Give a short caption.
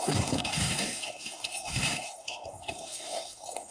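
Long-handled applicator scraping and dabbing thick waterproofing coating onto the shed's panels, with repeated knocks and scrapes as it is worked in and out of a plastic bucket.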